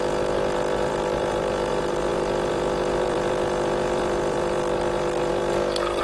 Sound effects > Objects / House appliances
MACHAppl Nespresso Descaling Rinse Cycle
Rinse cycle of a Nespresso Coffee makers descaling process. Machine has a water and steam vent that are getting rinsed. Processed in Reaper to reduce the length of each cycle.
pump, pouring, liquid, rinse, nespresso, water, motor, drip, pour, descale, machine, coffee